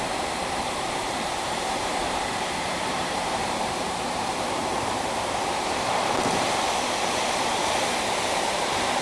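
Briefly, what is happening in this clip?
Interior running noise of a JR Kyushu 305 series electric train in a subway tunnel: a steady roar of wheels on rail, with the air-conditioning blowing.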